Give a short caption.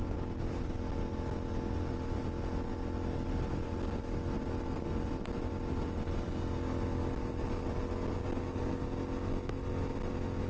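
Royal Enfield Interceptor 650's parallel-twin engine through a Red Rooster full-system aftermarket exhaust, cruising steadily at highway speed, heard from the rider's seat with wind rush. The engine note holds steady.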